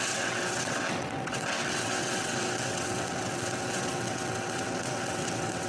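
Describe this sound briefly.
Stick welding arc of a 1/8-inch 7018 electrode, crackling and hissing steadily as the bead is run.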